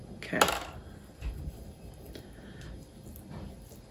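Soft scraping and rustling of damp coconut coir being spooned and pressed into a small seed-starter pot, with a few faint ticks and a soft knock.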